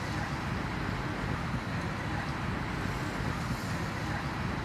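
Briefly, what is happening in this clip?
Steady outdoor city ambience.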